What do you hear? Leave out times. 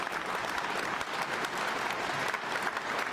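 Large concert-hall audience applauding, a steady dense wash of many hands clapping with no letup.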